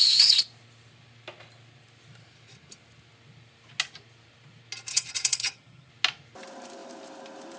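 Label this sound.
spray can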